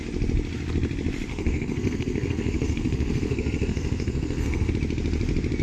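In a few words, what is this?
engine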